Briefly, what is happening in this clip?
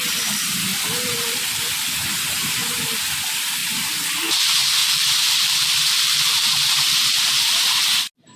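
Illuminated fountain jets spraying and splashing down into the pool, a steady hiss of falling water.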